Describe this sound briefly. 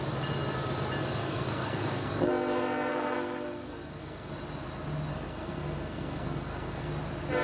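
Locomotive air horn sounding repeatedly over the steady rumble of a passing train: five blasts of uneven length (short, long, short, long, short).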